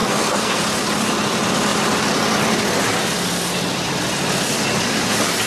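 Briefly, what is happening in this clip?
Wire-processing factory machinery running: a steady, loud mechanical din with a low hum and a faint high whine.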